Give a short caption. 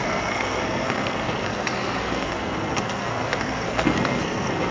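Compact tracked demolition machine running steadily while its crusher attachment works on a concrete column.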